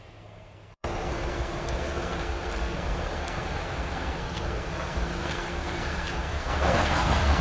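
An Ineos Grenadier 4x4 off-roader's engine running under load as it drives through wet sand and mud, with tyre and spray noise. It starts suddenly about half a second in after a faint hum, and swells louder near the end.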